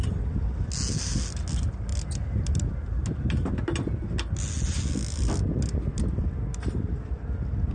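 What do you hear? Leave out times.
Trolling reel cranked steadily to fight a hooked salmon on light line, its gears clicking and ratcheting, over a low rumble of wind.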